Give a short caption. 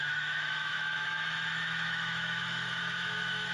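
Electric spin dryer's motor running and spinning the drum: a steady high whine over a low hum. The drum turns freely now that the cut brake cable has been replaced and the brake releases.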